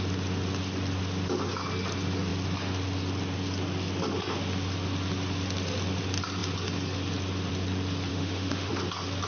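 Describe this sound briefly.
Szechuan mushrooms stir-frying in a wok over a high gas flame: steady sizzling with clicks and scrapes of the ladle against the wok, over the burner's constant low hum.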